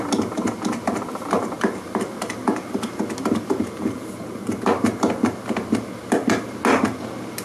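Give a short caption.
PinePhone keyboard keys clicking as a finger presses them one after another, testing keycaps that jam and fail to go down.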